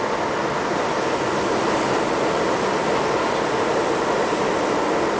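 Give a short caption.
New York City Subway #7 train running on elevated track, heard from inside the car as a steady, loud rumble and rattle of wheels on rails with a faint steady whine. Another train passes close by on the next track.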